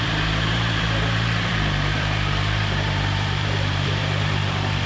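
Superbike engine idling steadily, its note shifting slightly about two seconds in.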